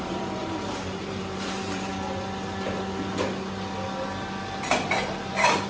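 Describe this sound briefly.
Kitchen handling noises.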